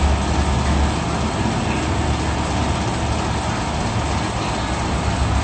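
Metal floor fan running: a steady low motor hum with an even rush of air.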